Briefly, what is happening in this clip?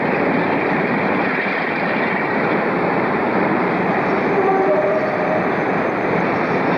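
Class 47 diesel locomotive under power, pulling a rake of passenger coaches out: a steady loud engine and wheel-on-rail noise.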